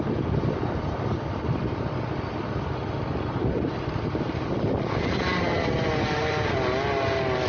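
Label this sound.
engine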